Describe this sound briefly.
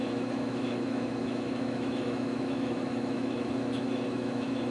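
Steady hum with a faint hiss: workshop room tone.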